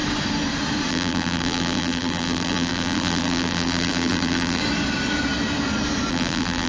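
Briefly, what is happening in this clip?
Empty coal cars of a fast-moving BNSF freight train rolling past, a steady loud rumble and rattle of wheels on rail, with a faint high wheel squeal at times.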